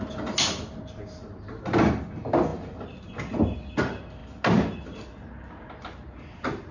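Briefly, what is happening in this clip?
Irregular metal clunks and knocks from a car's sheet-metal wheel arch being pushed and worked by hand.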